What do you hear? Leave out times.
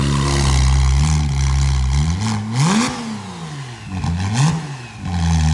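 Porsche 911 Carrera (991.2) 3.0-litre twin-turbo flat-six revved again and again at a standstill through an EVOX ValveTronic stainless-steel exhaust, dropping back to idle between each rev.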